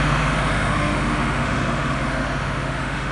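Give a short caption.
Massey Ferguson 6716S tractor engine working as the tractor pushes and climbs the silage clamp with a buckrake, its note rising and falling with the load.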